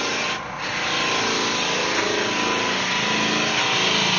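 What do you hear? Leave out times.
Power sander working over wooden deck boards.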